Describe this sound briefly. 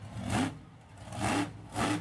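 Monster truck engine revved in about eight short, sharp throttle blips, each one rising quickly in pitch, with the engine dropping back between them while the truck climbs over junk cars.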